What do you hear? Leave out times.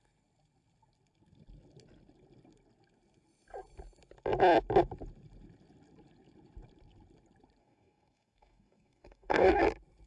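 Scuba diver's breathing on a regulator, heard underwater.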